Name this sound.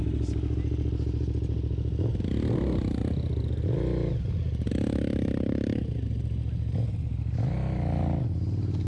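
motorcycle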